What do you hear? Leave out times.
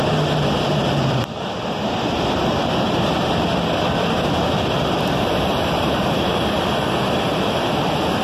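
CSX freight train of hopper and tank cars rolling past, a steady rumble of wheels on rail mixed with wind on the microphone.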